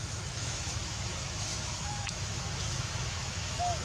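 Steady low outdoor rumble with an even hiss. There is one sharp click about two seconds in, and a couple of faint short chirps, one just before the click and one near the end.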